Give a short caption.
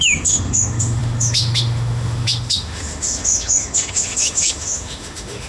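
Aviary songbirds singing.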